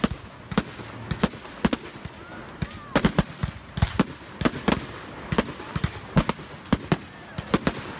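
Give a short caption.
Fireworks display.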